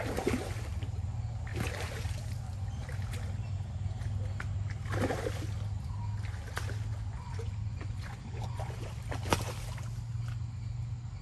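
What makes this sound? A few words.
fish splashing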